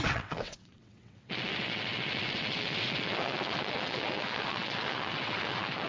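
Rapid automatic gunfire: a couple of sharp shots about half a second in, then a sustained dense rattle of fire from about one and a half seconds in.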